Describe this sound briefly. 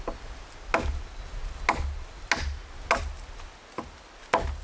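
A machete chopping into a fallen branch.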